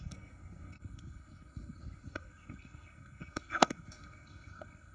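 A cricket bat striking the ball once, a sharp crack about three-quarters of the way through, with a lighter tap just before it. Birds chirp in the background.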